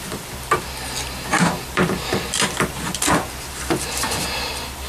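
Craft knife trimming excess FEP film, the thin plastic crackling and the blade clicking in a series of short sharp sounds, the loudest about one and a half seconds in.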